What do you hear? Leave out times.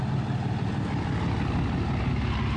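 Cummins diesel engine idling steadily.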